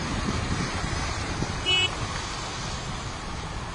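Street traffic noise with a steady low rumble, and one short, high-pitched toot about two seconds in.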